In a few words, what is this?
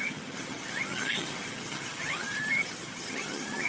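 wildlife ambience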